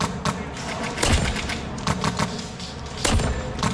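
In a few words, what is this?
airsoft gun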